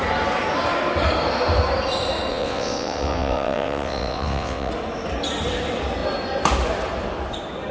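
Badminton play echoing in a large sports hall: rackets striking the shuttlecock, with one sharp strike near the end, and repeated thuds of players' feet on the court floor. Steady voices from players and spectators around the hall run underneath.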